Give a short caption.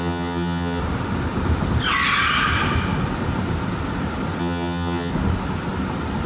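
Steady road and engine noise inside a car cabin cruising at highway speed.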